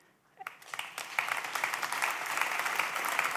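Audience applauding, starting about half a second in after a brief silence.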